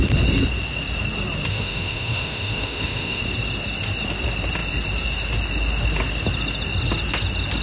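Crickets and other night insects chirping steadily in several high, even tones, with a couple of faint clicks.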